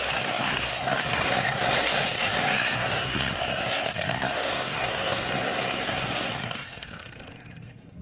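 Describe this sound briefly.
Electric fillet knife running as it cuts through a fish.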